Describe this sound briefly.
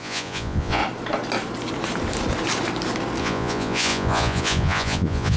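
A white padded shipping mailer and the thin foam wrap around a small box being handled and pulled open by hand.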